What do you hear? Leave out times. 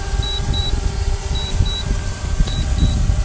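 Small quadcopter drone's propellers humming steadily as it hovers low and sets down on the grass.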